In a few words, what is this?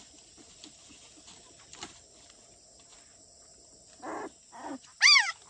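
dog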